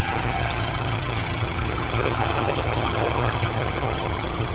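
Narrowboat diesel engine running steadily, a low, even hum. A short whistled note sounds at the very start.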